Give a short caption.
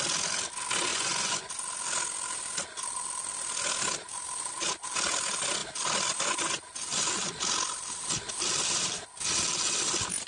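Wood lathe turning a glued-up segmented blank while a turning tool cuts it on the tool rest: a continuous rasping, scraping cut full of short irregular strokes.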